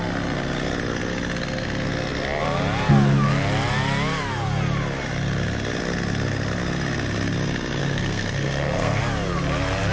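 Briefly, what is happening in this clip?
Stihl MS250 two-stroke chainsaw limbing a fallen tree. It runs steadily and revs up and falls back several times as it cuts through the branches.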